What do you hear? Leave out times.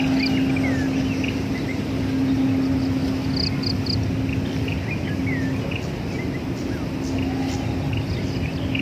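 Small birds chirping and calling in the trees with many short, quick notes.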